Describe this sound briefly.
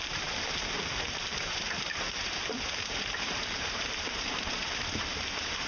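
Heavy hail pelting down: a dense, steady clatter of countless small impacts.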